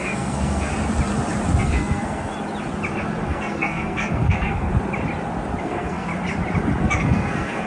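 Birds calling in many short, repeated chirps in quick succession, over wind rumbling and gusting on the microphone.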